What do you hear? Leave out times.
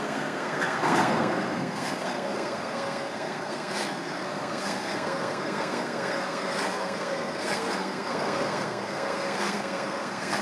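Vertical band saw for cutting tube bundles running.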